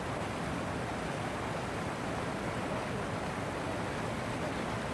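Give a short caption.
Steady, even rushing noise with no distinct sounds standing out.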